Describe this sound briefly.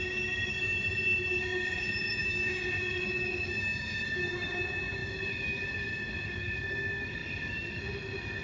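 Empty coal hopper cars rolling past on a sharp curve, their wheels squealing in several steady high tones over a low rumble of wheels on rail. The squeal comes from wheel flanges grinding against the rail as the cars round the curve.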